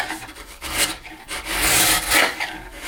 Umeå. Violin makers workshop.
Planing the wood (spruce). Binaural mics.